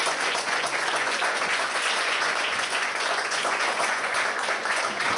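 Audience applauding: many people clapping steadily at an even level.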